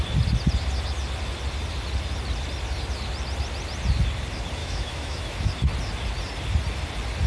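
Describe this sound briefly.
Wind buffeting the microphone.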